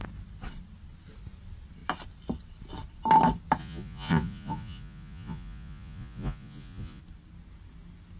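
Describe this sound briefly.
Handling noises: a string of sharp knocks and clicks as a pine board and thin sheet-metal target plates are moved and set down on a hard floor.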